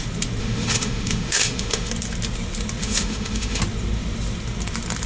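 Scattered small clicks and crinkles from a foil Pokemon booster pack being handled, with one sharp, louder click just under one and a half seconds in.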